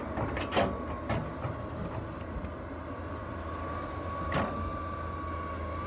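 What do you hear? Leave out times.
John Deere 380G tracked excavator working: diesel engine running under load with a steady, slightly wavering high hydraulic whine, and scattered sharp clanks as the bucket digs into a dirt pile and swings.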